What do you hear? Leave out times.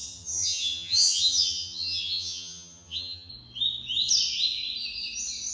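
Caged double-collared seedeaters (coleiros) singing: a fast, unbroken stream of short, sharp, high notes.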